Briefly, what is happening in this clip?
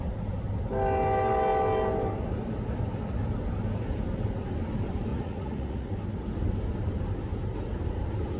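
Norfolk Southern freight train approaching.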